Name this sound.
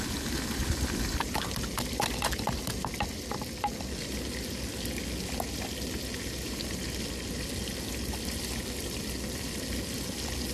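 mortar and pestle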